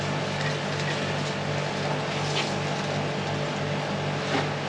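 A steady mechanical hum with a few faint light ticks.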